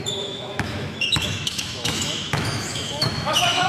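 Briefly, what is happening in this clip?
A basketball being dribbled on a hardwood gym floor, a series of sharp bounces, mixed with short high squeaks of sneakers on the floor and players' shouts in a large echoing gym.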